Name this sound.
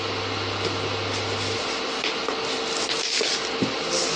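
cooking utensils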